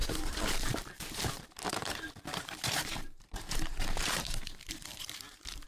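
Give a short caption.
Trading card packs and box wrap being torn open and crinkled by hand.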